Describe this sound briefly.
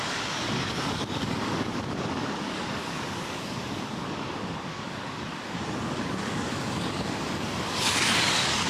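Wind buffeting the microphone in strong gusts over a steady rush of fast-flowing river water.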